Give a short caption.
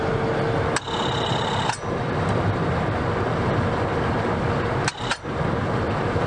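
Truck engine idling with a belt-driven York air compressor (a converted old-style AC compressor) engaged and running, giving a steady faint whine over the engine noise. A few sharp clicks break in along the way.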